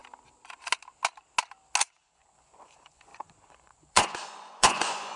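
Several sharp metallic clicks as the rifle is worked in the first two seconds, then three loud gunshots from a CMMG MK3 short-barrel .308 AR-10 pistol, about two-thirds of a second apart, each with a ringing echo.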